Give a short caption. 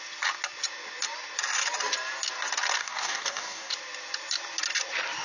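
Sharp clacks and knocks of heavy cast-iron machine parts being set down and handled on a wooden workbench, a quick irregular string of hits.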